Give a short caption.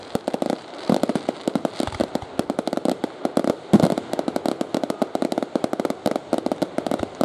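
Aerial fireworks bursting in a dense, continuous barrage.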